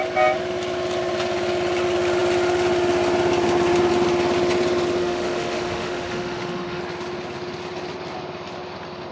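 Miniature railway locomotive sounding its horn twice right at the start, a toot about half a second long then a short one, then running past pulling its passenger carriages. Its engine drone grows louder to a peak about three and a half seconds in and fades away, with the wheels clicking over the rail joints.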